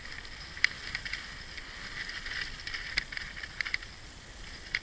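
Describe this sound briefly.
Mountain bike riding down a dry, rocky dirt singletrack: a steady rolling hiss of tyres on gravel with scattered sharp clicks and rattles as the wheels strike stones, picked up by a camera mounted on the rider.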